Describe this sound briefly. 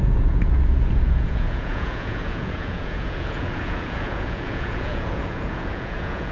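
A 4x4 vehicle driving on a rough dirt track.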